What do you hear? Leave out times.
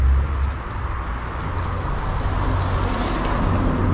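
A road vehicle passing by.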